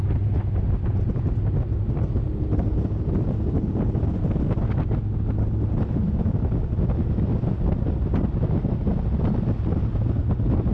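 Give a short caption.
Heavy wind buffeting on the microphone of a bass boat running at speed, over the steady drone of its Evinrude E-TEC 250 two-stroke V6 outboard as the boat speeds up to about 60 mph.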